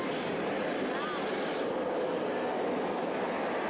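Inverted steel roller coaster train running along the track with a steady rumble as it dives into a loop.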